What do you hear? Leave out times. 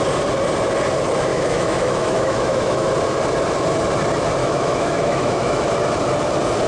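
Cabin noise of an MTR C-Train metro car running through a tunnel: a steady rumble of wheels on rail under a whine that slowly rises in pitch.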